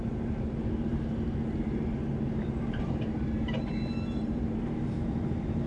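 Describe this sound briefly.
Steady low drone of marine diesel engines from the ship and tugboats working nearby, with an even hum throughout.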